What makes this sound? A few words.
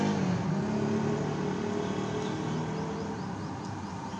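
vehicle engine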